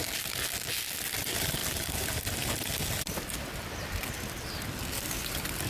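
Crackling and rustling of split-bamboo skewers being handled over a small wood fire, dense for about three seconds. Then it drops suddenly to a quieter hiss with scattered crackles from the fire.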